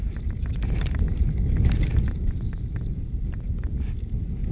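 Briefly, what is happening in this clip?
Wind rumbling on the microphone and tyres rolling over a dirt singletrack as a Giant Full-E+ electric mountain bike descends, with frequent sharp clicks and rattles from the bike over bumps.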